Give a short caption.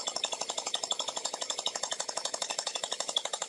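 GELTACTICAL Lightning MRT gel ball blaster firing a long, unbroken full-auto burst: an even, rapid rattle of shots with no pauses.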